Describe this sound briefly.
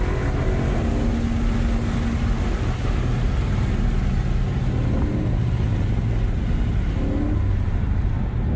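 Ford Mustang V8 engine and road noise heard from inside the cabin at track speed, the engine note shifting in pitch as the car works through the corners.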